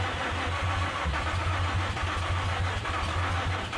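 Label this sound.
car engine cranking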